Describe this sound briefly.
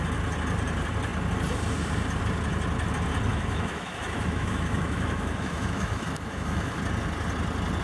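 Heavy diesel engine idling steadily with a constant low hum.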